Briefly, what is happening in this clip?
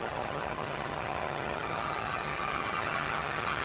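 A model train running along its track close by.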